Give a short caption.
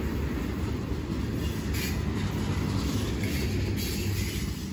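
A loaded freight train's tank cars and open-top gondolas roll past, their steel wheels rumbling and clacking over the rails.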